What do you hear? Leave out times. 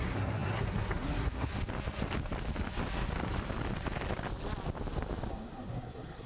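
DJI F550 hexacopter's six electric motors and propellers buzzing steadily, heard through the camera mounted on its frame, with wind buffeting the microphone.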